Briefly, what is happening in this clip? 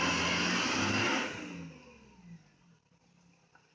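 Maruti Suzuki Omni van's small three-cylinder petrol engine revving hard as the van pulls up a muddy slope, the pitch climbing and holding.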